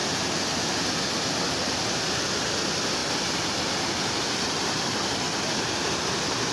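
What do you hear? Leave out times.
Small waterfall pouring into a rock pool: a steady, unbroken rush of falling and splashing water.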